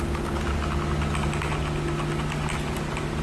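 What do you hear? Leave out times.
Typing on an Azio MK-MAC-U01 wired mechanical keyboard: an irregular run of key clicks. A steady low hum runs underneath.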